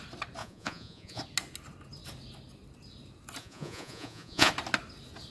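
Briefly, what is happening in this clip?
Scattered plastic clicks, taps and knocks with faint rustling as a washing machine's control board and selector switch are handled and pressed into the plastic control panel.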